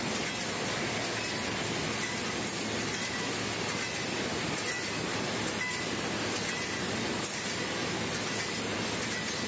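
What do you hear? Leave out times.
Automatic wire mesh welding machine running: a loud, steady mechanical noise from the machine as it resistance-welds the cross wires and feeds the mesh, with a steady high tone running through it.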